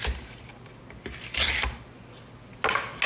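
Metal spoon scraping the stringy flesh and seeds from inside a halved delicata squash: a few short scrapes, then a longer scrape about one and a half seconds in. Near the end come two sharp knocks as the spoon is set down on a wooden cutting board.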